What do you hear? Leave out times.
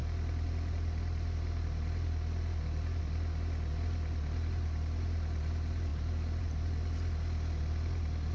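Suzuki GSX-S750 inline-four motorcycle engine idling steadily at a standstill.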